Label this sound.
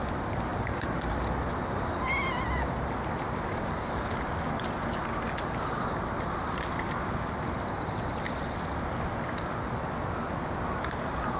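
cat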